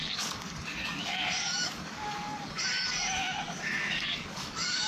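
A flock of sheep bleating, several animals calling one after another and over each other in wavering, quavering bleats at different pitches.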